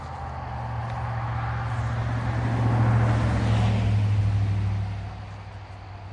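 A motor vehicle passes by. Its low hum and rushing noise grow louder to a peak about two and a half to four and a half seconds in, then fade, and the hum drops slightly in pitch as it goes past. Crickets chirp faintly underneath.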